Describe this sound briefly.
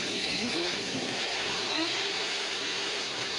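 Crosskart engines revving hard as the karts race on a dirt track, several engine notes rising and falling and overlapping as drivers accelerate and lift through the corners.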